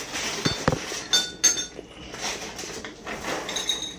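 Hostess Honey Bun cereal being poured from its box into a clear bowl: the small hard pieces clatter and clink against the bowl in many quick ticks.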